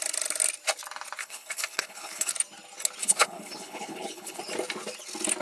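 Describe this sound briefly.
Knife cutting and tearing insulation wool out of the opening of a small propane forge's steel shell.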